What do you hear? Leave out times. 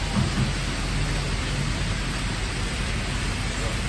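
N-scale model trains running on the layout track: a steady rushing hiss of wheels and motors.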